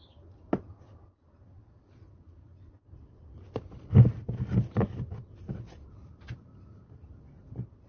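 Dry coconut shell pieces being handled, knocking and scraping against each other and the table. There is a sharp click about half a second in, a cluster of louder knocks around the middle, and a few more single clicks near the end.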